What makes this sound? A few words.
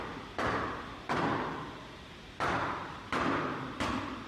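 knocking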